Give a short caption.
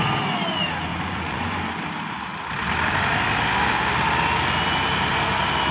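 Massey Ferguson tractors' Perkins diesel engines running hard, pulling a trailer loaded with sand.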